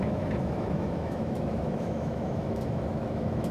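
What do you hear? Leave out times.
Singapore MRT train running, heard from inside the carriage: a steady rumble of wheels and motors.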